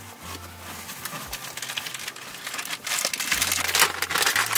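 Clear plastic bag crinkling and rustling as it is rummaged through by hand in a search for a can opener, louder and busier in the second half.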